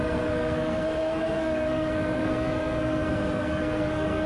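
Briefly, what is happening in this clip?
Drone motors and propellers running, a loud, steady whine made of a few held pitches over a rushing hiss, the pitch hardly changing.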